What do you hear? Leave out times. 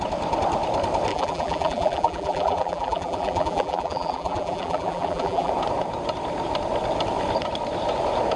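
Ride-on live-steam Pacific locomotive and its passenger cars running along the track, heard as a steady rumble.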